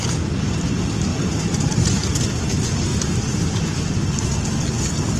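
Steady outdoor background noise: a low rumble with a hiss above it and faint scattered crackles.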